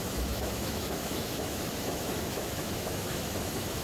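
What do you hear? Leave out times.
KBA Rapida 74 sheetfed offset printing press running, a steady, even mechanical noise that does not let up, with printed sheets feeding out into the delivery.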